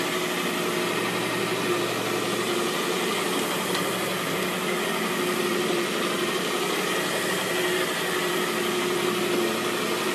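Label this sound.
carpet scrubber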